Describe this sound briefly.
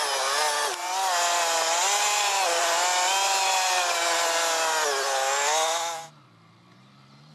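Quad bike engine heard from on board, its pitch rising and falling again and again as the throttle is opened and closed over rough trail.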